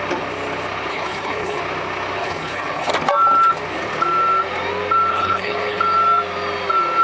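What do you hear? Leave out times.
Case 580 backhoe loader's diesel engine running and revving as it works dirt.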